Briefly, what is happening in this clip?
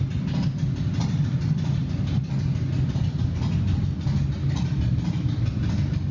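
Motorcycle engine idling steadily: a continuous low rumble with no revving.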